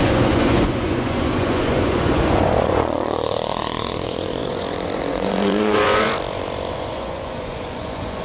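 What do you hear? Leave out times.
Road traffic heard from a car driving through city traffic: a steady rush of engine and tyre noise.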